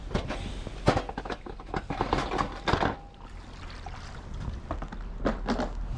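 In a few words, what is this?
electric screwdriver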